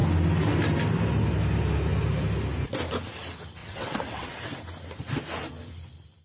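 A steady low motor hum that stops abruptly about two and a half seconds in. After it, the stiff vinyl upholstery sheet rustles and crinkles with a few clicks as it is spread and smoothed by hand.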